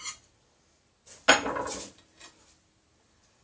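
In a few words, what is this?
knife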